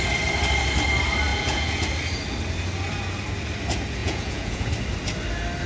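KRL Commuter Line electric multiple-unit train passing close by, a steady rumble of wheels on rails. A high tone fades out over the first couple of seconds, and there are several sharp clicks.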